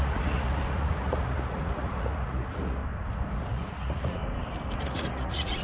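Outdoor ambience: a low, steady wind rumble on the microphone with faint insect chirring that grows stronger near the end, and a few light ticks.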